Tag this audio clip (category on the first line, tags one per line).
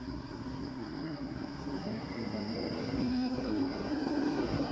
Sound effects > Vehicles
city
Tram
urban